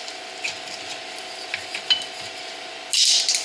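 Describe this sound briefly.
Metal drum-brake springs and hardware clinking as they are worked loose with vice grips and by hand.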